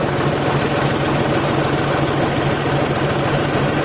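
An engine idling steadily, a low even hum over a haze of noise.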